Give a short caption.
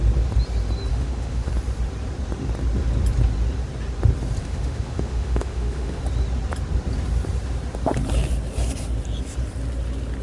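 Steady low rumble of a passenger train car in motion, heard from inside the coach.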